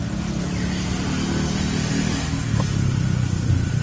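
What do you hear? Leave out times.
Steady low rumble of a motor vehicle engine running nearby.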